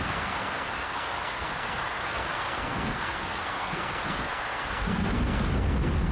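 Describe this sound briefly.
Rain falling steadily in a tropical thunderstorm, with thunder rumbling.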